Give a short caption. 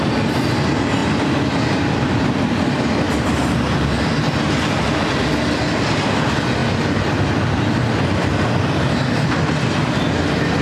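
BNSF double-stack intermodal train passing close by, loud and steady.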